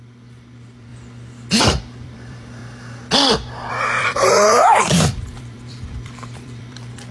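A large dog vocalising: two short woofs, then a longer drawn-out call that rises and falls in pitch. A faint steady low hum runs underneath.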